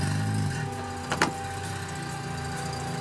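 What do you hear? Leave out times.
Lada Niva 4x4's engine running in low gear, its revs rising and falling several times as it creeps over a log bridge.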